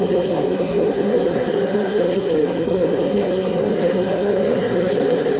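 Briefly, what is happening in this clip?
Homemade single-burner fire brick forge running with a steady, even rush of burner flame while steel blades heat for annealing.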